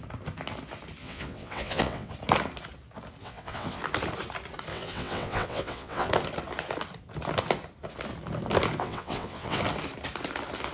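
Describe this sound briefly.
Brown kraft paper crinkling and rustling as it is folded and pressed around a sandwich, in many small crackles.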